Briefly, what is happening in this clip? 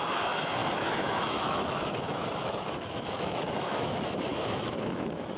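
Twin jet engines of an Airbus A330 airliner climbing away after takeoff: a steady broad rumble that slowly grows quieter and duller as the aircraft moves away.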